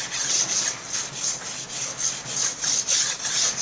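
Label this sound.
knife sharpening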